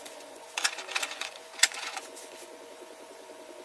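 A few light clicks and taps from screws and small mounting hardware being handled while a wall-mount bracket is fitted to the back of a TV, the sharpest about two seconds in, over faint room tone.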